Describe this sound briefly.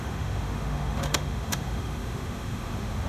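2004 ThyssenKrupp elevator arriving at the landing.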